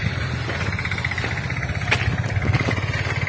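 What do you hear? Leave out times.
Outdoor field ambience: a steady low hum under a high, fast-pulsing buzz, with a few light clicks.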